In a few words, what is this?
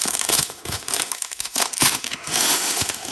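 foil wrapper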